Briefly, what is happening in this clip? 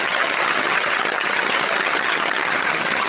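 Spectators applauding after a point in a badminton match.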